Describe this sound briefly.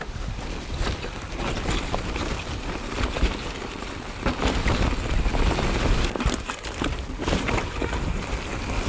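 Mountain bike rolling over a rough trail: tyre noise over gravel and rock with frequent short rattles and knocks from the bike, over a low wind rumble.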